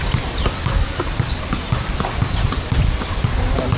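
A fairly even run of short, sharp taps, about three to four a second.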